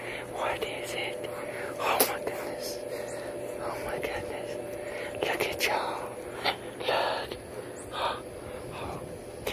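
Young kittens hissing and spitting in a string of short bursts.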